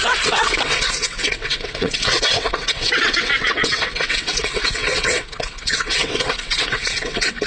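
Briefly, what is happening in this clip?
Close-miked eating sounds: wet chewing, lip smacks and mouth clicks as chicken is torn apart and eaten by hand, with many short clicks and smacks throughout.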